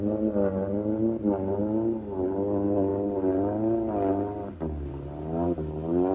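Off-road 4x4's engine revving hard, its pitch rising and falling repeatedly, dropping lower about two-thirds of the way through and then climbing again, with a few short sharp knocks.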